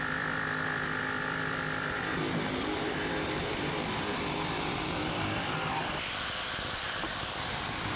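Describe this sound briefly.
Jigsaw running steadily as it cuts along a traced curve in a board, heard faintly.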